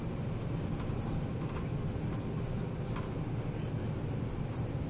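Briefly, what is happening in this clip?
Inside a MAN NG 313 articulated city bus under way: its diesel engine runs with a steady low drone.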